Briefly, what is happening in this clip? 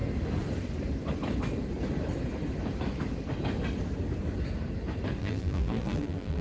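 Freight train of autorack cars rolling steadily past, a constant loud rumble with the wheels clicking over the rail joints.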